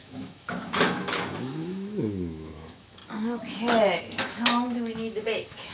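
A person's wordless voice, drawn-out hums or exclamations that rise and fall in pitch, with a few sharp clicks as a metal pizza pan is slid into the oven about half a second in.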